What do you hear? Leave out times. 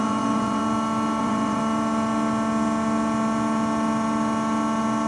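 Akyapak AHS 20/25 four-roll hydraulic plate bending machine running, its motors giving a steady hum made of several constant tones.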